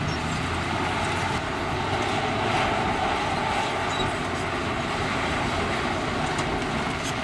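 Mining dump truck tipping its load of rock: a steady, noisy rush of rock pouring out, with scattered clicks and rattles of stones.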